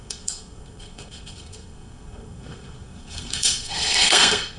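A few faint ticks, then, about four seconds in, a steel tape measure's blade sliding back into its case with a rising rush that ends in a sharp snap as the hook hits the housing.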